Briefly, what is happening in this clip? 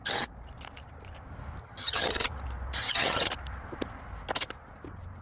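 Cordless drill-driver driving screws into pine boards in a dozen or so short bursts, some in quick runs of two or three.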